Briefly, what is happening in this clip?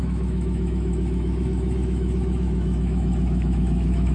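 Dodge Charger's 392 HEMI V8 idling steadily after a cold start, a deep continuous rumble.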